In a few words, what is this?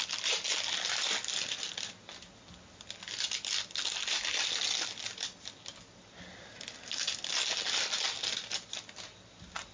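card wrapper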